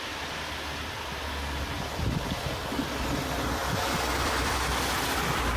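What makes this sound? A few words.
level crossing bell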